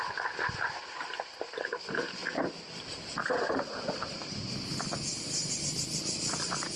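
Cicadas buzzing steadily in the summer trees, pulsing more strongly toward the end, over the crunch, clicks and knocks of a gravel bike's tyres and frame on a gravel path.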